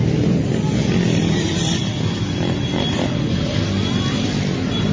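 Dirt bike engine running on a motocross track, its pitch rising and falling as it is ridden.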